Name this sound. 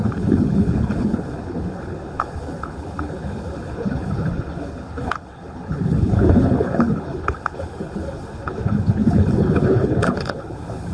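scuba bubbles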